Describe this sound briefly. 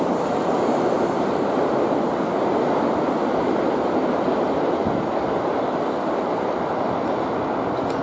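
Tokyo Metro 03 series train, the chopper-controlled five-door set, running at steady speed with a continuous noise of wheels and motors.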